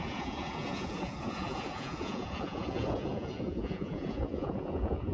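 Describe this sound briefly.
Jet engines of a Ryanair Boeing 737 on final approach and landing.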